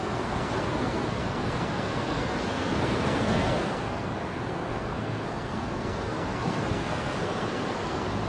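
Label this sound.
ocean surf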